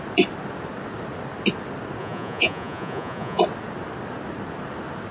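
Computer mouse button clicking four times, about a second apart, in near silence, with a much fainter tick near the end.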